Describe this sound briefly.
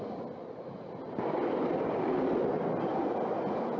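Class 60 diesel-electric freight locomotive passing at speed with a long train of tank wagons.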